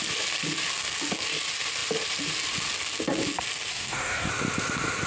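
Chopped onions and green chilies sizzling in hot oil in a nonstick pot while a wooden spoon stirs them, with a steady hiss and scattered scrapes and knocks of the spoon against the pot, a cluster of them about three and a half seconds in.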